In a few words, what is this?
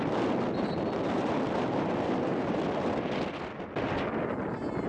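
wind noise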